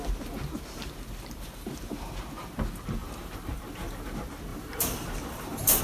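Dog panting, the breaths louder in the last second and a half, over a few faint small knocks and scuffles.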